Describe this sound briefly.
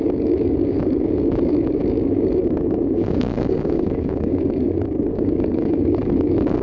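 Steady road and engine noise of a moving vehicle, with a few sharp clicks scattered through it.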